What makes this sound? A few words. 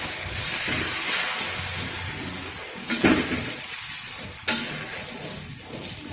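frying egg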